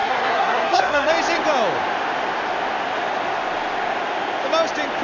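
Football stadium crowd cheering a goal, a steady mass of voices that slowly dies down.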